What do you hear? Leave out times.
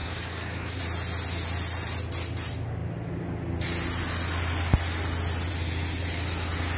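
Compressed-air gravity-feed spray gun hissing steadily as it sprays automotive lacquer primer, with a steady low hum underneath.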